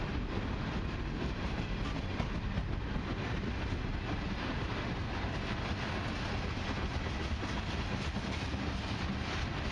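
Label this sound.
freight train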